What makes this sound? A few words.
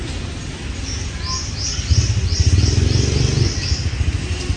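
bird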